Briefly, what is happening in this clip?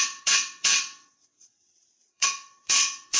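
Steel hammer striking the hub face of a 2011 Ford Fusion's front brake rotor to knock the seized rotor loose. It gives a pair of blows.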